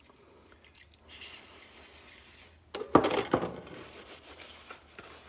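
Aerosol can of plastic prep spraying in a hiss lasting about a second and a half. A sharp knock with some clatter follows about two and a half seconds in, then a cloth rubs over the plastic seatbelt buckle cover.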